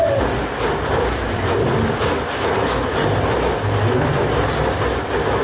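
A bird cooing, two short low calls, with a few faint clicks.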